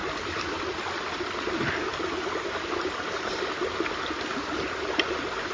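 Steady rushing noise of flowing water, like a nearby stream, with a faint clink or two of spoons on steel bowls, one about five seconds in.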